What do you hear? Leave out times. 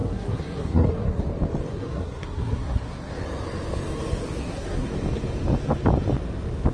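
Road traffic heard from a bicycle riding among it.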